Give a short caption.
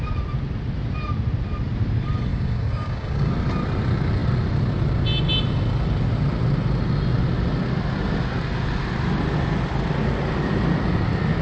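Steady low rumble of wind and road noise heard from a moving motorbike in city traffic.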